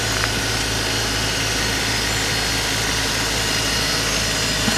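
LS MT125 sub-compact tractor's diesel engine running steadily while its front loader works dirt, with a single short knock near the end.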